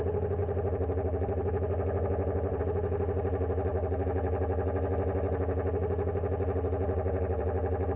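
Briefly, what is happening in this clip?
Honda Hornet motorcycle idling steadily through a straight-through exhaust, a 3-inch pipe with no muffler.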